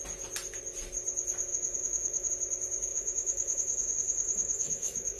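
A cricket trilling steadily in a high, rapidly pulsing tone, with a steady low hum underneath.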